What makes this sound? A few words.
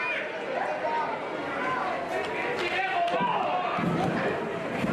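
wrestling ring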